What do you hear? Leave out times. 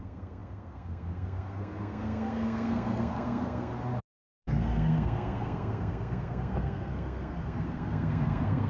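Street traffic: car engines running and passing, the rumble swelling as a vehicle comes close.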